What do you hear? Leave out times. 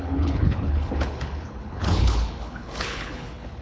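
Metal-framed glass entrance doors being pulled open and swinging shut.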